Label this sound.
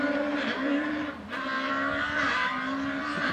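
race car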